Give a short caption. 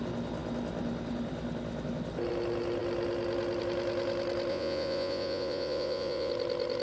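Milling cutter on a horizontal boring mill taking a cut across a large steel block: a steady machining drone with a fast, even pulsing and a high whine held through the cut.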